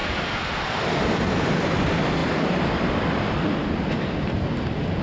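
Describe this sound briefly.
Steady rushing noise of falling water from a mountain waterfall and river, with wind buffeting the microphone.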